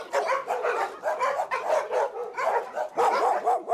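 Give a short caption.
A pack of large shelter dogs barking at once, many overlapping barks in a dense, continuous din.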